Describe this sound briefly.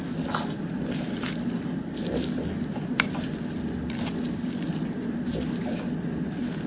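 Lettuce salad being tossed in a bowl: scattered soft crunches and squishy rustles of the leaves, over a steady low hum.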